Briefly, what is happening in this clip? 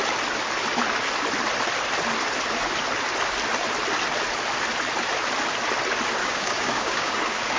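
Steady, even rush of flowing water, with no breaks or distinct events.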